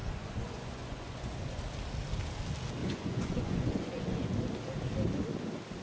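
Wind rumbling and buffeting on the camera microphone outdoors, an uneven low noise that grows a little busier about halfway through.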